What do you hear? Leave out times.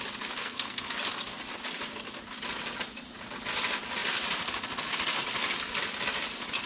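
Frozen green beans shaken out of a crinkling plastic bag into a crock pot, the hard frozen pieces rattling in quick, uneven clicks. A faint steady hum runs underneath.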